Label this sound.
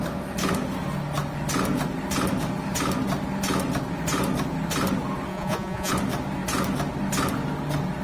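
punching machine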